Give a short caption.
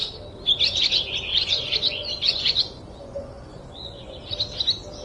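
Songbirds twittering.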